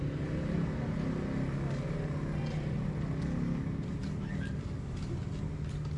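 Engine running steadily: a constant low hum with a few faint knocks over it.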